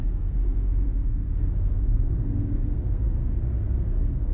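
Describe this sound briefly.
Car driving: a steady low rumble of engine and road noise.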